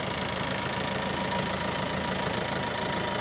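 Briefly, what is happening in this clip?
An engine running steadily.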